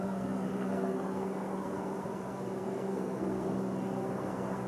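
A boat engine running at a steady speed: one constant hum under a steady rushing noise.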